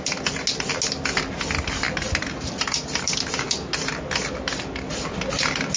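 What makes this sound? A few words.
scraping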